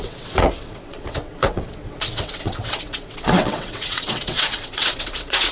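Foil trading-card pack torn open and crinkled by hand, crackling in bursts, with a sharp knock about halfway through.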